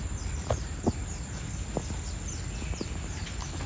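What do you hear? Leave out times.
Evening outdoor ambience.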